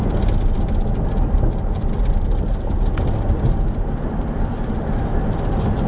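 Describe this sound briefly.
Union Pacific diesel-electric locomotives passing close by, their engines running in a loud, steady rumble.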